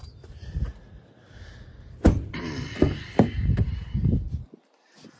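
A pickup truck's rear door latch clicking open about two seconds in, followed by knocks and handling noise as the door is swung open; the sound drops out suddenly near the end.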